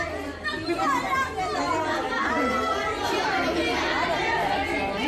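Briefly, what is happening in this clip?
Several young students talking at once, their voices overlapping into steady chatter with no single voice standing out.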